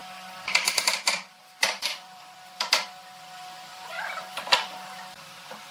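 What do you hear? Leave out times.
Scattered wooden knocks and clatter of table parts being handled.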